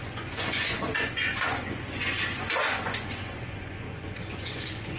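Metal baking trays clattering and scraping as they are lifted and set down, a quick run of clanks with the loudest just past two and a half seconds in.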